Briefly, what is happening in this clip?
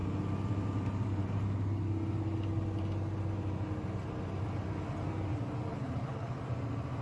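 Truck's diesel engine running steadily while the truck drives slowly, heard from inside the cab as a constant low drone.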